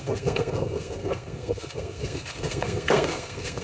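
Scattered gunshots from several shooters firing at once, some faint and some closer, with one loud, sharp shot about three seconds in.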